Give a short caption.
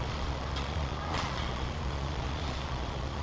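Steady low rumble of an ice hockey rink's ambience, with several short scrapes of hockey skate blades cutting the ice.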